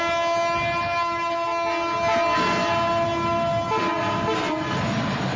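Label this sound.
train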